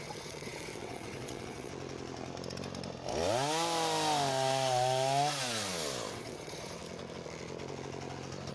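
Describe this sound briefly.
Husqvarna 236e two-stroke chainsaw idling.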